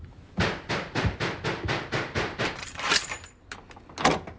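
Rapid, repeated pounding on a door, about four blows a second. Then a metallic jangle as the door's lock and chain are worked, and a couple more sharp knocks near the end.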